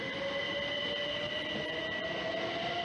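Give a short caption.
A Stansted Express electric multiple unit passing close by, with rumbling wheels and a steady high whine.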